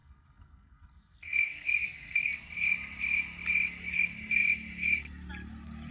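Cricket chirping in a steady rhythm of about two chirps a second, starting about one and a half seconds in after a near-silent moment and stopping a little after the five-second mark.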